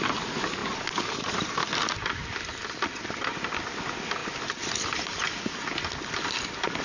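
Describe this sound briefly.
Diecast toy Hummer H2 pushed by hand over sandy dirt: the gritty scraping and crunching of its tyres through the sand.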